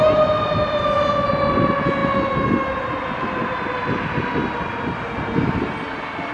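Fire engine siren: the pitch rises quickly, then falls slowly over several seconds as it winds down, over a low rumble.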